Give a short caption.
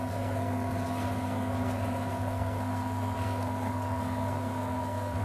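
A steady mechanical hum: a constant low drone with a thin, faint whine above it.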